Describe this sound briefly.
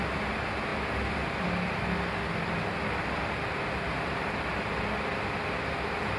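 Steady hiss and low hum of room tone, with a wall-mounted split air conditioner running; no other event stands out.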